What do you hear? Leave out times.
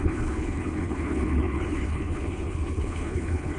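A deep, steady rumble, strongest in the bass.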